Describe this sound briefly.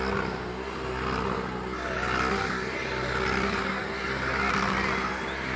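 Motorcycle engine held at high, nearly steady revs during a burnout, the rear tyre spinning on asphalt.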